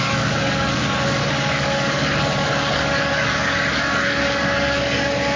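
Diesel engine of a GO Transit MP40 locomotive running under power as it pushes a departing commuter train away: a steady drone with a few held tones over it.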